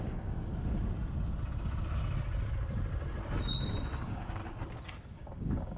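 Steady low rumble of a moving vehicle with wind on the microphone, easing off near the end, with a few faint short high-pitched tones about halfway through.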